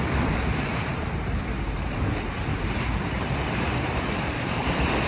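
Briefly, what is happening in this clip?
Small sea waves washing against a rocky shore, with wind buffeting the microphone.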